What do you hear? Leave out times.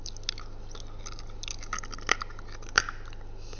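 Close-up chewing, biting and crunching of soaked edible clay (Uralskaya clay soaked in blue Uzbek clay), with wet mouth sounds. The crunches come in scattered clusters over a steady low hum.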